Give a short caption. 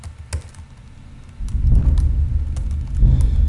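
Computer keyboard typing, scattered key clicks.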